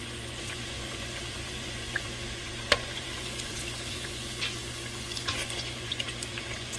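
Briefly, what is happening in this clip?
Flaming hot Cheeto-coated corn dogs deep-frying in oil in a stainless steel pot: a steady sizzle.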